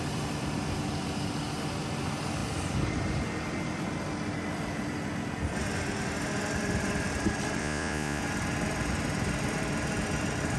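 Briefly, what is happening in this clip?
Diesel engine of a Freightliner M2 truck, a 6.7 L Cummins, running under power-take-off load while the Altec DC47-TR digger derrick's hydraulics drive the boom downward. A steady hydraulic whine sits over the engine rumble, and its pitch shifts a few times as the controls are worked.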